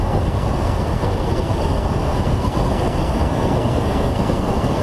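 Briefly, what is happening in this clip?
Steady rush of wind over a roof-mounted GoPro on a Renault Clio 182 at track speed, with the car's engine and tyre-and-road noise underneath.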